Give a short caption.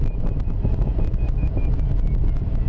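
Steady rushing noise of airflow in a glider cockpit, with a variometer's beeping tone sliding up and down in pitch as the glider climbs and sinks.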